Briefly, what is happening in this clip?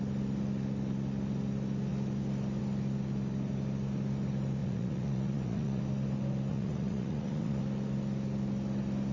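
Light high-wing propeller aircraft's engine and propeller droning steadily, heard inside the cabin: a constant low hum with two strong tones that hold the same pitch throughout.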